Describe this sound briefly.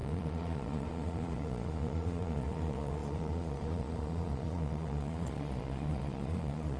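Steady cabin noise inside an Airbus A319-112: the even rush of its CFM56 engines and airflow, with a constant hum running through it.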